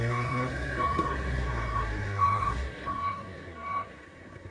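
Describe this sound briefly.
Dump truck reversing.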